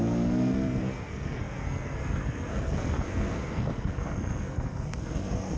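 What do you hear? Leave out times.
Yamaha dirt bike engine running hard under the rider, its revs rising and falling as it is ridden along a trail.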